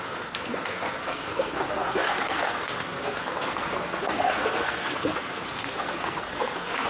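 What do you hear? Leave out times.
Oars splashing and dripping in floodwater as a small inflatable dinghy is rowed, with a few sharp knocks.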